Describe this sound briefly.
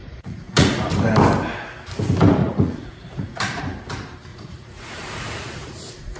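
A run of separate knocks and thuds as a long piece of angle trim is handled and laid along the edge of a foam-board sign.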